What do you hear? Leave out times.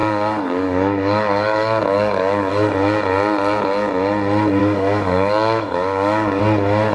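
Engine and propeller of an Extreme Flight 85-inch Extra 300 EXP radio-controlled aerobatic model airplane, the throttle constantly rising and falling as it holds nose-up hovers.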